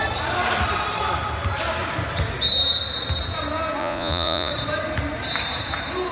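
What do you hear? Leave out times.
A basketball being dribbled on a hardwood gym floor, mixed with the chatter of players and spectators echoing around a large gym.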